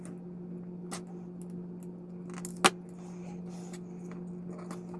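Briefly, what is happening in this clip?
Small clicks and light rattles of a plastic model engine and thin wire being handled and fitted.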